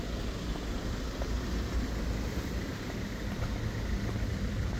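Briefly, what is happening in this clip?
Steady low rumble and hiss of wind on the microphone as the camera moves along a paved path, with no distinct events.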